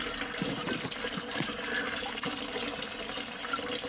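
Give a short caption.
Water spraying and splashing steadily from a miniature DC-motor pump's perforated-bottle shower onto toy tractors, with a faint steady hum beneath.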